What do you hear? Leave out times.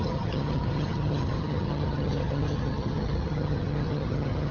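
Sydney light rail tram moving along the street track: a low rumble with a steady electric whine that slowly fades, under general city-street ambience.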